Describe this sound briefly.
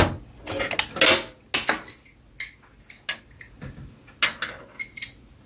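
Irregular clicks, knocks and rattles of hardware being handled inside a metal desktop PC case, around a liquid-cooler radiator.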